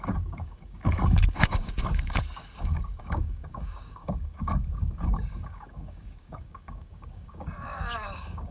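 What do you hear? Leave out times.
Water sloshing and slapping against the plastic hull of a Malibu Extreme sit-on-top kayak, over a low rumble, with irregular louder swells.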